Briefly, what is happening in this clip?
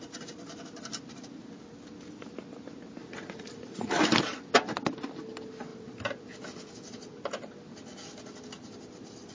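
Paintbrush scrubbing rust converter onto a rusty steel truck floor pan.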